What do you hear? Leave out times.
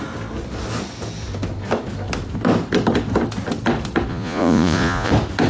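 Knocks and clicks from a Dodge Challenger's rear spoiler being pushed and worked by hand against the trunk lid, its retaining clips not popping free.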